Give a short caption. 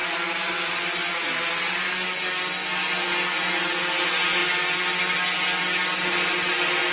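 Quadcopter hovering and moving slowly, its four propellers and electric motors giving a steady hum at one even pitch.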